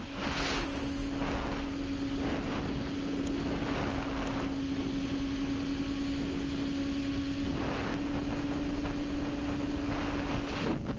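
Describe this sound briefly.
Motorcycle engine running at a steady high speed, its note holding one pitch, under heavy wind rush on the microphone.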